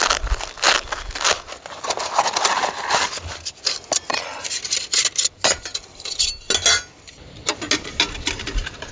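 Thin metal plates of a flat-pack camp stove clinking and clattering as they are taken out of a cloth pouch and fitted together. The sharp clicks and clacks come irregularly, some ringing briefly.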